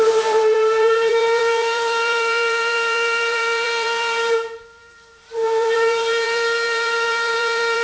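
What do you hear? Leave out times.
Paddle steamer's steam whistle sounding two long blasts of steady pitch.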